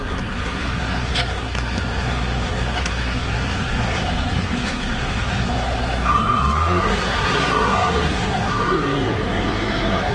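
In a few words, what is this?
forklift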